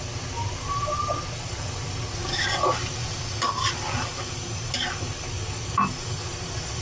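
Metal spatula stirring eggplant and potato pieces in a frying pan over a low sizzle. A few sharp scrapes and knocks of the spatula against the pan come from about two and a half seconds in, the loudest near the end.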